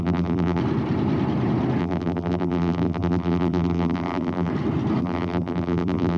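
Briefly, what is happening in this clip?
Dirt-track stock car engines running at race speed, a steady drone of several engines.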